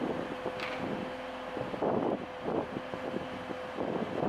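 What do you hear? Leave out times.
Class 185 diesel multiple unit running at the platform, a steady engine hum.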